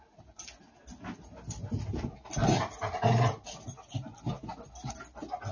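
A pet dog making irregular noises, starting about a second in and strongest around the middle, with a single sharp click just before.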